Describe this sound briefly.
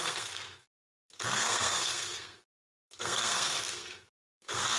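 Magic Bullet blender motor being pulsed on and off while chopping pesto ingredients: about five short whirs, each spinning up and winding down, very faint.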